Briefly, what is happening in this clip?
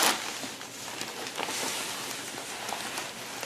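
Rustling and crinkling of PVC clothing as the wearer moves about, with scattered knocks and shuffles from body and boot movement.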